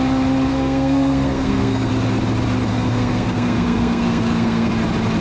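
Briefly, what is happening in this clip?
Legends race car's Yamaha four-cylinder motorcycle engine, heard from the cockpit.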